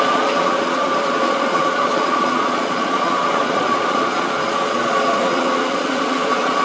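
Dyson vacuum cleaner running steadily: an even rush of air with a steady whine over it.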